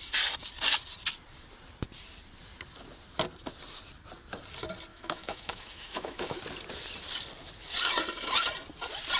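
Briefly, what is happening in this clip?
Close handling noise as fishing-pole sections are moved by hand: rustling and scraping in several bursts, with scattered light clicks and taps.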